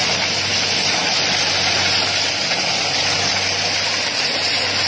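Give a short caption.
Kubota rice combine harvester running and working through the crop: a steady low diesel engine hum under the dense whirr of its cutting and threshing gear.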